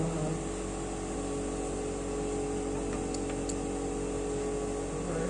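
Air compressor for a paint spray gun running with a steady hum.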